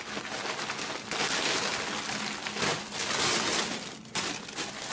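Thin polyethylene bag crinkling and rustling as a folded jersey is pulled out of it, with one sharp crackle of the plastic about three seconds in.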